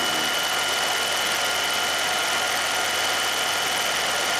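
Film projector running: a steady mechanical whir with a constant high whine over an even hiss.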